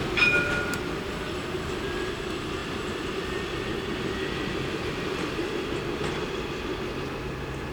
urban initiatives, urban design, landscape architecture, peculiar places